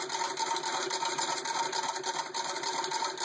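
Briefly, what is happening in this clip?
1901 Singer Model 27 vibrating-shuttle sewing machine, its balance wheel spun by hand, stitching through six layers of denim.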